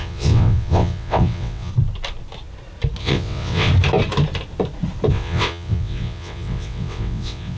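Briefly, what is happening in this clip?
A plastic bucket being handled and set down among wooden and metal surfaces, knocking and clattering repeatedly.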